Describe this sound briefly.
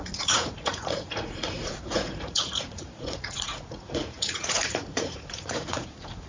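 Close-miked chewing of loaded nachos: tortilla chips crunching in the mouth in faint, irregular crackles, with a few sharper crunches.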